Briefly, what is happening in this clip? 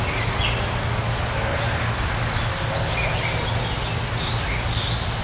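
Birds chirping over a steady low hum.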